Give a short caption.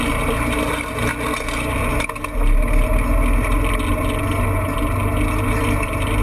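Off-road vehicle's engine running steadily as it drives a rough dirt track.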